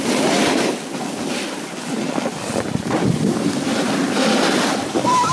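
Wind rushing over the microphone, mixed with the hiss of snow under moving snowboards, swelling and fading several times.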